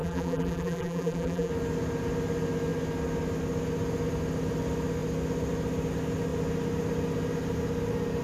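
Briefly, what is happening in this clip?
Steady drone of a bus's engine and road noise heard from inside the cabin while cruising at highway speed.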